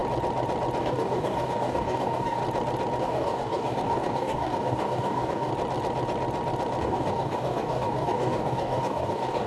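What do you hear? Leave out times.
Domestic electric sewing machine running steadily as it sews a close satin stitch around an appliqué circle, the feed dogs carrying the fabric along. An even whirring with a steady high tone in it.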